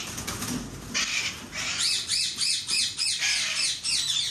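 Green parrot squawking repeatedly in short harsh calls, several a second, as a hand reaches into its cage; a loud noisy burst opens the sound.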